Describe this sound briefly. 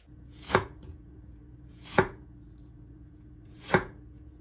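Chef's knife slicing through a nagaimo (Japanese mountain yam) onto a wooden cutting board.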